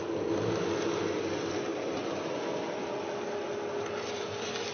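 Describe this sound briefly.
Model locomotive's small electric motor and gear drive running steadily, a whirring, gear-grinding mechanical sound with wheel noise from the track.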